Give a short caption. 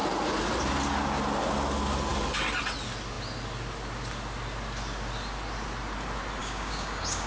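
Street ambience: road traffic passing.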